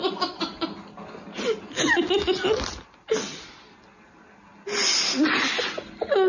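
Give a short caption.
Two girls laughing in repeated fits, their mouths full of marshmallows.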